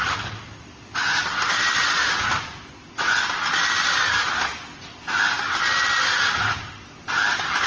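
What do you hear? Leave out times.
Cordless battery-powered rebar tying tool tying one rebar crossing after another.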